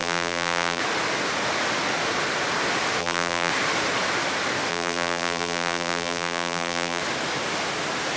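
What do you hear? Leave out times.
Very heavy rain falling on an asphalt street and splashing on the flooded road surface: a dense, steady hiss that does not let up.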